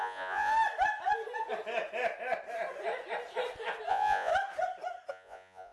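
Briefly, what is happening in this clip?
Laughter right after a joke's punchline: a long, unbroken string of quick, short ha sounds.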